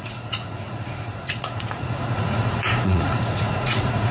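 A handful of short, sharp clicks and snaps from eating crab, the loudest nearly three seconds in, over a low steady hum.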